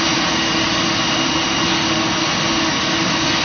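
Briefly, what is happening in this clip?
Concrete mixer truck's diesel engine and turning drum running steadily and loudly, with a strong steady hum over the engine noise.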